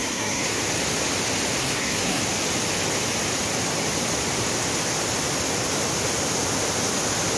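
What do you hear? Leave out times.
White water rushing steadily over a stepped cascade of rock slabs in a mountain river.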